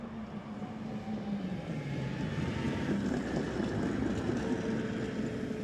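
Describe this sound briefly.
Tram passing close by on street rails.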